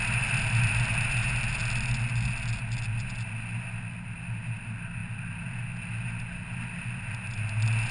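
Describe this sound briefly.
A car's engine running, with tyre and road noise, while driving along a winding mountain road, heard from inside the cabin.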